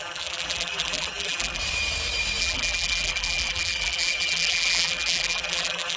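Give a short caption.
Large jet engine running steadily at high power, a high turbine whine over a low rumble.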